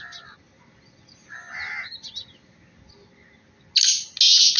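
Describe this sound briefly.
Black francolin calling: two loud, harsh phrases of about five quick strokes each.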